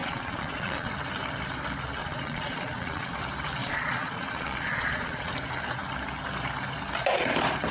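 Thick curry simmering in a metal saucepan on a gas burner: a steady bubbling hiss. A brief clatter comes near the end.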